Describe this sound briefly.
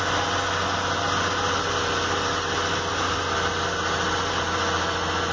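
Inline-six diesel engine of a 1969 Mercedes-Benz L-1111 truck running steadily while driving, heard from inside the cab as a loud, even drone.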